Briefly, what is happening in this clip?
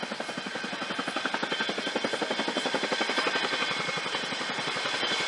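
Tandem-rotor Chinook helicopter flying close by, its rotor blades making a rapid, even chop.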